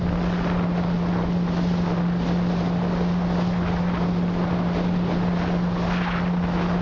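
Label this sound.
jet ski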